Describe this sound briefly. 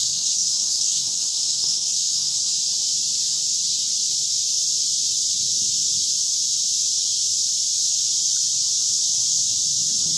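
A chorus of late-summer cicadas making a steady, loud, high-pitched drone.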